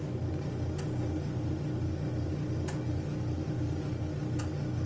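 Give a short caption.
Remote-controlled Ariens Deluxe snow blower's engine running steadily as a low rumble, with a few faint clicks.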